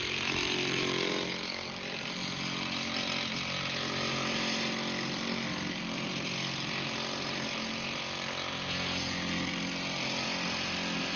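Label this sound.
impact wrench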